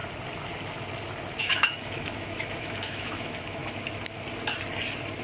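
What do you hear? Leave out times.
Metal spatula scraping and clinking against a large pan while stirring chicken livers and intestines, over a steady sizzle of the food cooking.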